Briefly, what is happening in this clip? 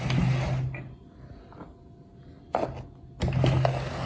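Hand-cranked metal meat grinder crushing dry cookies.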